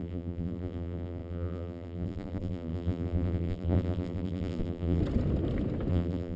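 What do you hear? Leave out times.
Mountain bike descending a dirt singletrack: knobby tyres rolling over dirt and roots, with the bike rattling and knocking over the bumps.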